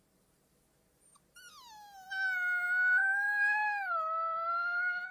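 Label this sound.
wolf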